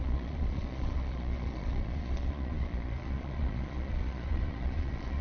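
Ship's engine running with a steady low rumble and faint, steady high-pitched tones above it.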